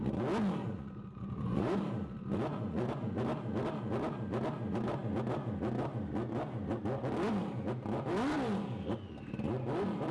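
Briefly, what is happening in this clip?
Turbocharged Yamaha jet ski engine running out of the water, revved in repeated throttle blips that rise and fall in pitch, with sharp cracks at several of them.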